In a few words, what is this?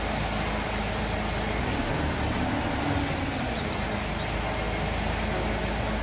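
truck engine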